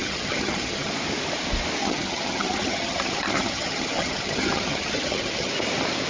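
Steady hiss of water outdoors with scattered light ticks and patters, and a couple of sharper clicks, about halfway and near the end.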